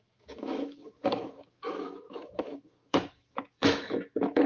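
Small plastic toy suitcase being handled and pressed shut: irregular knocking of plastic pieces, growing louder in the second half with a few sharp clicks as the lid closes.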